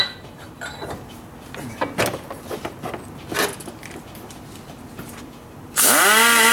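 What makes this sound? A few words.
power tool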